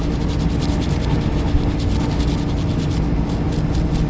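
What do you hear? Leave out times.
An old toothbrush scrubbing the plastic body of a Mann's M79 crankbait wet with isopropyl alcohol and distilled water: a steady scratchy brushing made of quick back-and-forth strokes. A steady low hum runs underneath.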